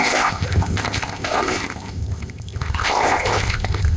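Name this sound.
fish splashing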